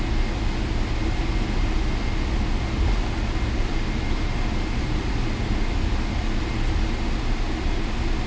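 Steady low rumble of cabin noise inside a Boeing 777-300ER on the ground just after landing, taxiing in with its engines at low power.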